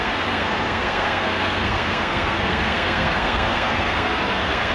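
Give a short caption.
Steady rushing noise of a large electric fan blowing strong air across the microphone, with a low rumble underneath.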